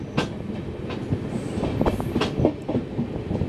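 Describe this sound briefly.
Express train running at speed, heard from its own coach: a steady rumble with irregular clacks of the wheels over rail joints.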